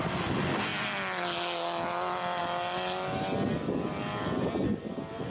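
Hillclimb racing car's engine running hard at high revs, its pitch falling and then holding steady as it goes by. Another burst of engine noise follows near the end.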